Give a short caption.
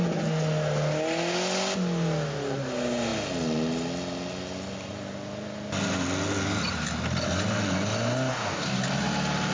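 Suzuki Samurai 4x4 engines running under load off-road.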